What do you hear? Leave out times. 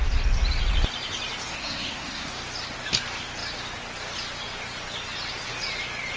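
Outdoor ambience with birds chirping in many short, high calls.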